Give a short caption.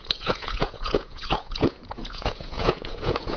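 Ice topped with passion fruit pulp being bitten and chewed close to lapel microphones: dense, rapid, crisp crunching throughout.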